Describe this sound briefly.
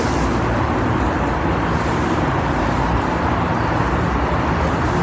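Steady low outdoor background rumble, an even noise with no distinct events and no calls from the kittens.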